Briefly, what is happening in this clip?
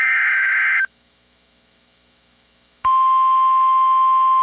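NOAA Weather Radio Specific Area Message Encoding (SAME) header for a tornado warning.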